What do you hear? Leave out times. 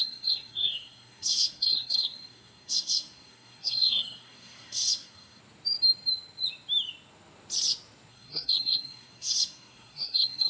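Red-whiskered bulbul singing.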